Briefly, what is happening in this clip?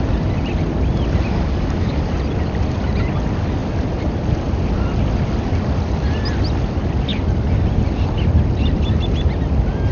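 Steady low rumble of waves and wind on the shore.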